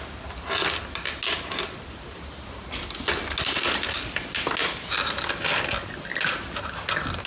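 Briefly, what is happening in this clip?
Bengal cat crunching dry kibble from a feeder bowl.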